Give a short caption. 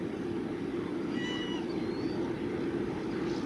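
Steady drone of jet aircraft running on the airfield.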